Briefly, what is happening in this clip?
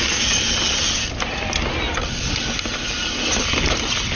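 Trail-riding noise of a YT Decoy electric mountain bike on singletrack: wind rushing over the camera microphone, tyres on dirt, and the bike rattling over bumps, with a few sharper knocks.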